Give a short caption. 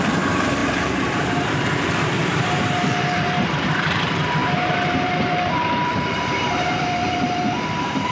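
A level-crossing alarm chimes in two alternating tones throughout as a KAI diesel locomotive approaches and passes hauling passenger coaches.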